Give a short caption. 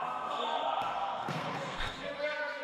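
Indistinct voices and the sharp knocks of a basketball bouncing, echoing in a large room.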